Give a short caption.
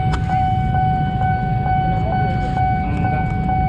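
Railway level-crossing warning alarm sounding one steady, unbroken high tone, over a low rumble of traffic waiting at the closed crossing.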